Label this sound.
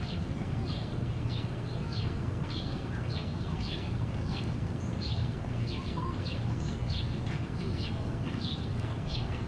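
bird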